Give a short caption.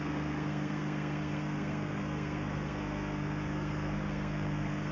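Steady electrical hum of several low tones over constant hiss: the background noise of an old mid-1980s video recording. No other sound comes through.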